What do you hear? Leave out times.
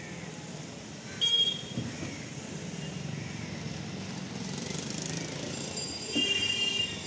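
Street traffic noise with two vehicle horn honks.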